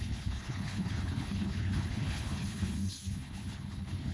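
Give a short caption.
Union Pacific coal train's hopper cars rolling past, the wheels clicking over the rail joints.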